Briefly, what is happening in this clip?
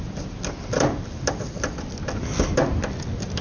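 Screwdriver and small metal hardware being worked on an inverter's sheet-metal casing: scattered light clicks and ticks.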